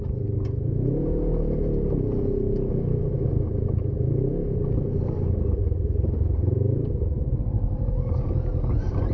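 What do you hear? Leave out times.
Side-by-side UTV engine revving hard, its pitch rising and falling again and again, with scattered clattering knocks.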